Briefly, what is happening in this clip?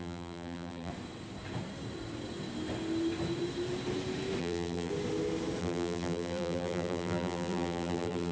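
A 211-series and 313-series electric multiple unit train pulling out of a station: the traction motors whine, rising steadily in pitch as it accelerates over the rumble of the cars.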